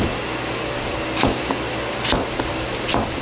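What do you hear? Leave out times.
A knife chopping on a wooden cutting board as food is prepared. It makes sharp single strikes.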